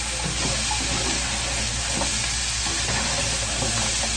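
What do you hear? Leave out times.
Crab pieces sizzling in a hot frying pan while a wooden spoon stirs and turns them, with a steady hiss and scattered sharp knocks and clicks of shells and spoon against the pan.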